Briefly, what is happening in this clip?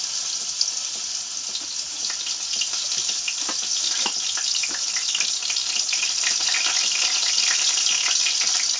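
Crucian carp frying in hot oil in a frying pan.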